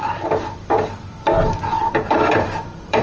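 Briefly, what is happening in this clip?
A spatula stirring and scraping ground spices frying in oil in a pan.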